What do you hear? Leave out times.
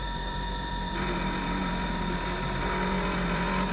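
CNC wood lathe running: the headstock spins a wooden blank while the turning cutter and the router spindle carve it, a steady machine hum under the noise of the cutting wood.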